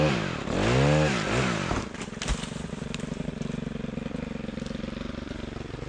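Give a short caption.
Chainsaw revving to full throttle and dropping back to idle several times.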